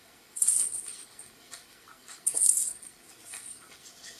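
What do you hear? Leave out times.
Four short metallic jingling rattles, the first the loudest, with fainter light clicks between them.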